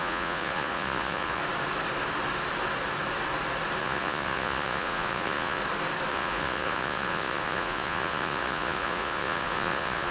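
Steady, even hiss of background noise at a constant level; the draw on the e-cigarette and the exhaled cloud of vapour make no sound that stands out from it.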